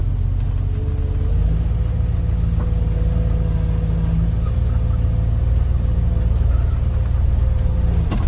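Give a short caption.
Cab interior of a 1970 Chevrolet 2500 pickup on the move.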